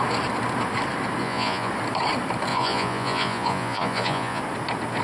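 Clicks and small knocks of a compact oil catch can being unscrewed and handled, bunched in the middle, over a steady low hum.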